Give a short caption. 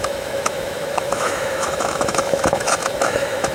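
Snowshoes crunching and squeaking on dry, very cold snow at a walking pace, heard as a string of irregular crackles.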